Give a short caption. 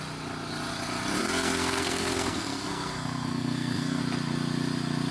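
Weed eater (string trimmer) small engine running.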